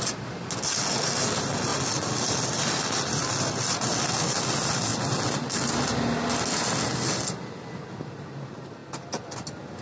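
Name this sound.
welding arc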